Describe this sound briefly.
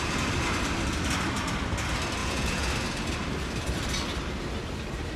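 A train rolling past close by, its wheels clattering steadily over the rails.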